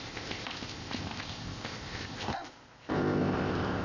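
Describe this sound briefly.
Outdoor walking sounds: footsteps with scattered small clicks and ticks along a sidewalk.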